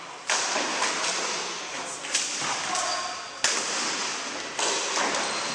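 Floor hockey sticks clacking against each other and slapping the hardwood gym floor as players fight for the ball after a faceoff: a series of about six sharp hits, echoing in the large hall, with players' shouts in between.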